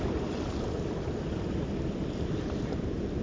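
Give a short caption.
Steady sea surf washing on a rocky shore, mixed with wind rumbling on the microphone.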